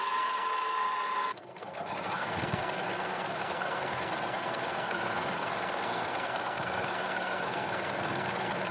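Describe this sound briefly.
Ricoma multi-needle embroidery machine stitching a patch at a steady speed.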